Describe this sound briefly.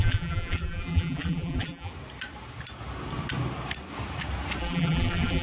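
Brushed-chrome Zippo lighter's lid flipped open and snapped shut over and over.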